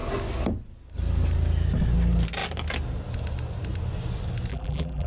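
Low rumble of handling noise on the microphone, then a quick run of light clicks as a window shade in the camper is pulled back.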